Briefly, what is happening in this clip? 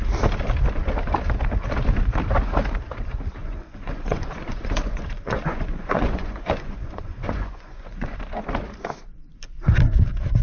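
Electric mountain bike clattering and knocking over rough, stony ground on a steep climb, over a steady low rumble.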